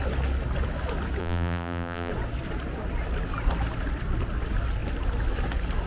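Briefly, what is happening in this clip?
Water sloshing and trickling around a sea canoe as it glides and is paddled, over a steady low rumble.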